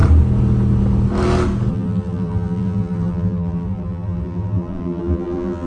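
Catless exhaust of a Dodge Charger Scat Pack's 6.4-litre HEMI V8 at highway speed, heard from inside the cabin with wind noise from the open window. Two short sharp bursts come in the first second and a half, then a steady drone, and the revs climb about five seconds in as the car accelerates.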